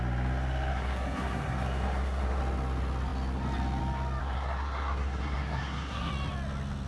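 Engine of a tourist road train running steadily at idle, a low even hum. Faint voices come in about halfway through.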